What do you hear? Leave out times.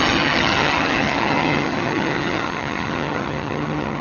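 Commuter train passing by.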